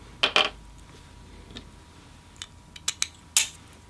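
Small hard-plastic clicks and taps as a plastic RC wheel rim with its hub, screws and nuts is handled and turned in the hands: a few scattered clicks, the sharpest a little after three and a half seconds in.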